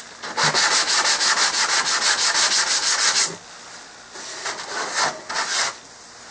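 Hand sanding with a drywall sanding pad rubbed quickly back and forth over the latex-painted fuselage of an RC model airplane, about six strokes a second. After a brief pause the strokes start about half a second in and stop about three and a half seconds in, followed by a few lighter strokes. The latex is only just heat-dried and sands off as a powder.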